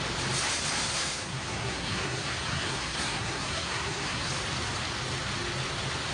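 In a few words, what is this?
workshop machinery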